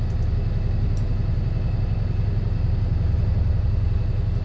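Steady low drone of a fishing boat's engine running under way, heard from inside the wheelhouse.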